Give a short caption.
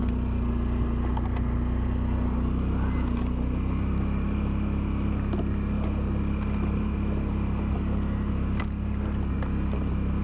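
ATV engine running steadily under load as the quad pushes along an overgrown trail.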